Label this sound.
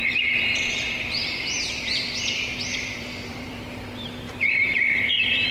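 bird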